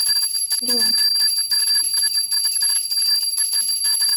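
A bell ringing without a break in the background, a steady high ringing with a fast tremble to it.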